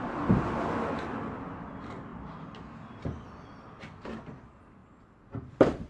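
A climber moving on a wooden home climbing board: a long rushing hiss early on, then scattered knocks as hands and shoes strike the holds and plywood, with one loud thud about five and a half seconds in.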